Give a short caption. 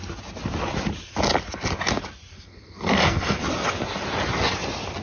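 Apple's white fibrous paper protective wrap being pulled off an iMac by its tabs, tearing and rustling in uneven stretches, with a few sharp snaps.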